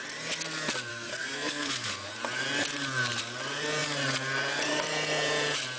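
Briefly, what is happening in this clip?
Electric centrifugal juicer running, its motor's pitch repeatedly sagging and recovering as vegetables are pushed into it under load, with chunks clattering against the spinning basket.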